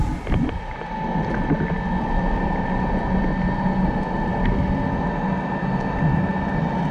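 Muffled underwater ambience heard through an underwater camera: a steady low rumble with a faint steady hum and a few faint scattered clicks.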